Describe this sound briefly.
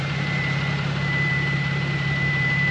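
Toyota truck's engine idling in drive, with a steady high warning tone sounding because the driver's door is open while the transmission is in drive.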